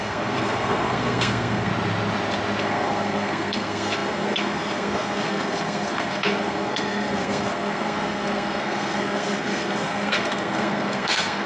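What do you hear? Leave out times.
Steel pieces and locking clamps clinking and clanking on a steel welding table, a dozen or so sharp knocks over a steady shop hum.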